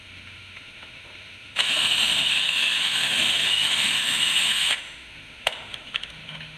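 Hitachi cordless drill/driver running for about three seconds, backing out a Phillips-head screw from the plastic lower front grille, with a steady motor whine that starts and stops abruptly. A few light clicks follow near the end.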